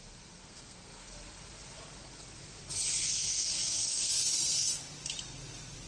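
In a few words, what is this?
spray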